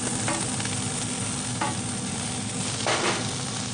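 Smash burgers and buns sizzling on a cast iron griddle, with a metal spatula scraping across the iron three times, the loudest about two and a half seconds in.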